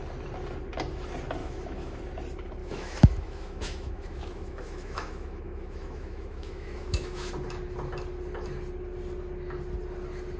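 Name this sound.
metal lathe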